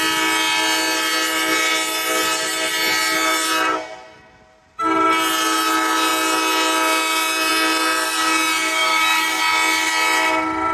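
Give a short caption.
1952 Alco RS-3 diesel locomotive's air horn blowing for a road grade crossing.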